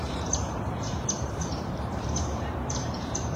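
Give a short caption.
Small birds chirping.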